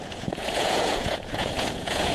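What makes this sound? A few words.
skis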